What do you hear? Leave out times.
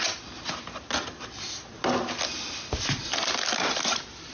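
A model kit's cardboard box and its paper instruction booklet being handled: pages turned one after another, giving irregular papery rustles and swishes, with a few sharp light knocks.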